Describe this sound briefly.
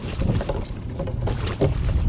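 Wind rumbling on the microphone and sea water slapping against a small skiff, with many short knocks and splashes.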